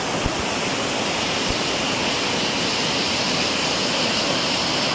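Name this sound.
river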